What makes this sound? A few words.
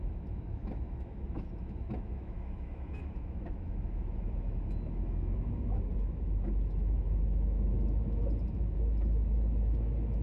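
car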